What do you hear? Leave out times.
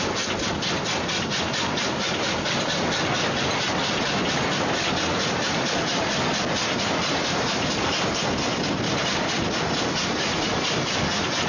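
Baldwin steam locomotive running, a steady hiss of steam over a fast, even clatter.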